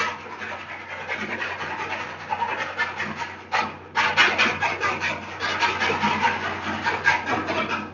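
A spoon stirring and scraping rapidly inside a plastic measuring jug, dissolving salt into the water for a ramen dough solution, with a brief pause about four seconds in. A faint steady machine hum runs underneath.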